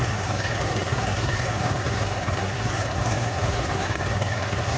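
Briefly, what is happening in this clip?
Tractor diesel engine running steadily while pulling a disc harrow through the soil, unstrained by the load.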